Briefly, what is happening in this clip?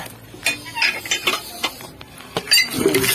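Dishware clattering and knocking as a plate is washed.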